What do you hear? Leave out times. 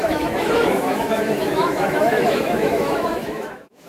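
Chatter of many boys' voices talking over one another, no single voice standing out.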